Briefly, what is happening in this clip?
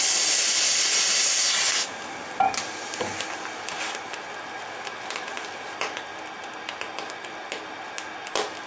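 Water on a hot electric hotplate.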